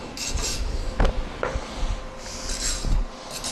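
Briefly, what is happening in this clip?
Flux-core arc welding with a Vulcan MigMax 215 running .035 wire.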